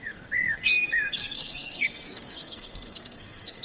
Dartington, Devon, UK - soundcamp2015dartington blackbird and robin at hall in dark